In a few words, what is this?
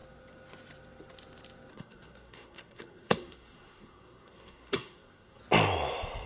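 wall control panel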